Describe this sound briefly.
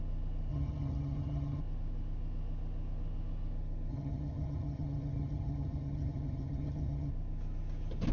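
Vehicle engine idling with a steady low hum.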